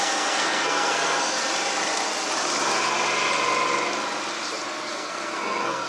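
Tracked armoured vehicle driving on a dirt track: its engine running steadily along with the noise of its tracks, getting a little quieter after about four seconds as it moves away.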